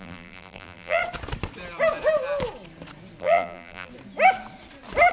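A dog barking: about seven short barks in irregular groups, starting about half a second in.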